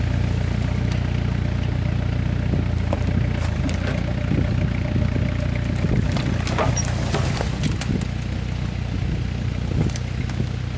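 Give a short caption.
A sharp knock.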